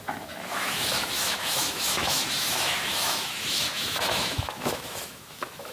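A cloth duster wiped across a chalkboard, a dry scrubbing in repeated strokes that erases the chalk writing. Near the end it gives way to a few light clicks and taps.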